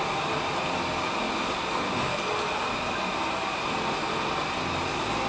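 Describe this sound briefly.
Gadnic CleanMate robot vacuum running in spot-cleaning mode over crumbs: a steady machine whir with a faint steady high whine.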